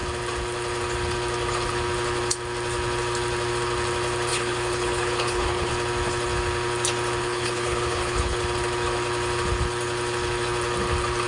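A steady motor hum with a constant droning tone over an uneven low rumble, with a few faint clicks.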